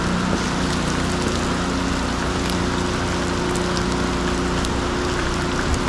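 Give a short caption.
Fast-flowing floodwater in a swollen creek, a loud steady rush of churning water.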